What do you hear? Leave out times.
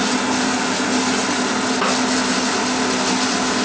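EveryCook automated cooking machine running a steady hum and hiss while it heats its sealed pot and the pressure builds.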